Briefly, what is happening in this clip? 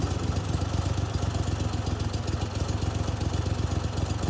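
Engines running.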